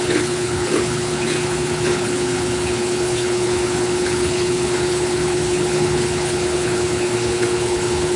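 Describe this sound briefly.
Steady single-pitch hum of a running appliance, with faint chewing and handling of crispy fried crab now and then.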